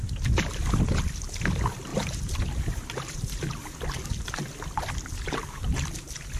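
Wind buffeting the microphone in a heavy, uneven rumble, with small waves irregularly slapping and splashing against a canoe's bow as it moves across choppy open lake water.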